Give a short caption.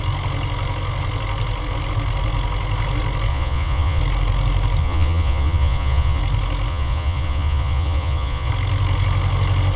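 Cessna 150M's four-cylinder air-cooled Continental O-200 engine and propeller running at low taxi power, a steady low drone that swells slightly now and then.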